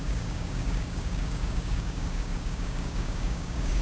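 Steady hiss with a low hum under it, with no distinct event: background room and recording noise.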